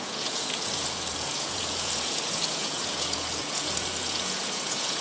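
Green chillies, capsicum and sliced onion frying in oil in a pot, a steady sizzle.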